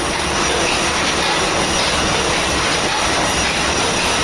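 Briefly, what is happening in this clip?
Paddle steamer's steam engine running: a steady mechanical clatter with hiss from the working machinery.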